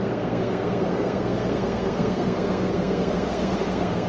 Monte, cableway station - inside the cableway station
drone of machinery in the cableway station. cableway cars arriving every few seconds.